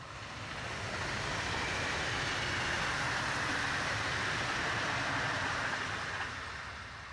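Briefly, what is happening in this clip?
A DB Class 425 electric multiple unit passing at speed.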